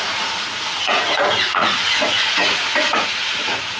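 Wooden spatula stirring and scraping diced potatoes and tomatoes around a non-stick pan, in irregular strokes a few times a second, over a light sizzle of the frying vegetables.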